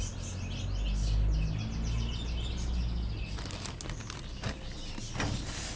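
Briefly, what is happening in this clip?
Small birds chirping in the background over soft handling sounds.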